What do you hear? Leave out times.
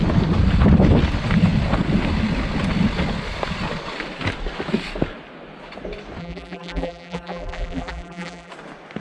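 Mountain bike riding down a rocky dirt singletrack: tyres rumbling and crunching over dirt and stones, the bike rattling with frequent sharp knocks from rocks and roots.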